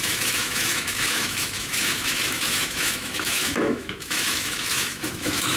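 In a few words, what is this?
plastic bag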